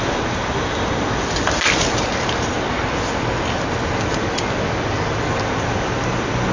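A faint steady hiss with a few sharp clicks. The loudest click comes about one and a half seconds in, with a smaller one just after the start.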